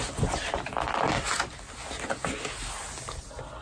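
A picture book being handled and its page turned: a cluster of papery rustles and light knocks in the first second and a half, then a few faint handling sounds.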